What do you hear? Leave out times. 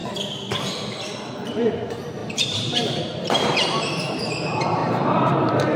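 Badminton rally: rackets hit the shuttlecock several times in quick succession, and shoes squeak on the court.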